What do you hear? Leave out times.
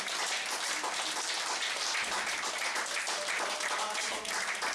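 Audience applauding steadily, many hands clapping at once.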